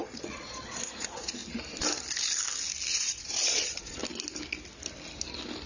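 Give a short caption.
Crisp panipuri shells crunching irregularly as they are bitten and chewed, with occasional clinks of plates and utensils.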